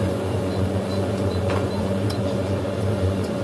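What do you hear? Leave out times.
A steady low machine hum made of several fixed tones.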